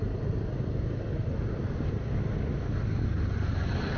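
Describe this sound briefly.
City traffic and road noise from a ride through town streets: a steady rumble of engines and tyres.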